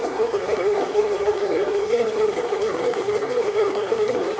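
Baratza Virtuoso conical burr grinder running steadily, its motor humming at a steady pitch as it grinds coffee beans into a portafilter.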